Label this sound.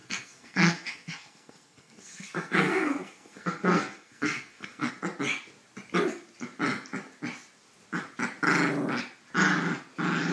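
dog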